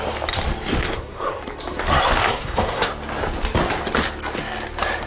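A caver breathing hard while scrambling on rock to start a rope climb, with a string of knocks, scrapes and clicks from boots, hands and gear.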